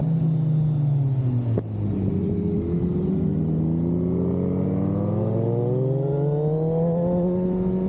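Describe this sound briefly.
Motorcycle engine under way.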